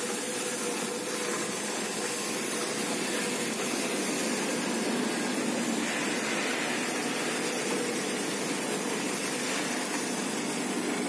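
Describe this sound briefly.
Keshar Extrusion CPVC pulveriser running steadily while grinding CPVC chips, together with its blower and vibrating screen: a loud, even, unbroken industrial din.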